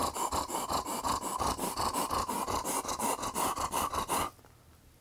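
A man imitating a dog's heavy panting with his tongue out: fast, even, huffing breaths at about five or six a second, which stop abruptly about four seconds in.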